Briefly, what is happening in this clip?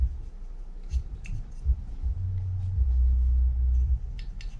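Handling noise as grease is dabbed into a Daiwa BG30 reel's plastic body with a small applicator stick: dull low thumps and rumbles from the housing being held and turned, the longest late on, over faint light clicks and scrapes.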